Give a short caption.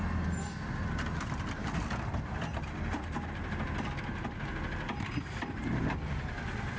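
Automated side-loader garbage truck with its engine revving up and down to drive the hydraulic arm, while a plastic wheeled cart is held upside down and emptied into the hopper.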